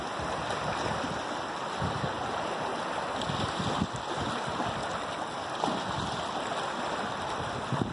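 Wind buffeting the microphone over the steady wash of choppy seawater, in uneven gusts.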